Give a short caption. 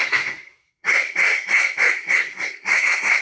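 Halos Calls duck call blown as a contest calling routine.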